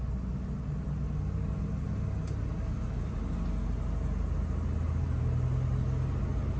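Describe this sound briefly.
1962 GMC panel truck's 305 V6 engine running under way, heard from inside the cab.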